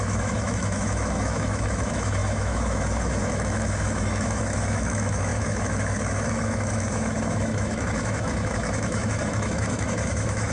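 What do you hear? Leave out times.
Top Fuel dragsters' supercharged nitromethane Hemi V8s idling loud and steady at the starting line after their burnouts.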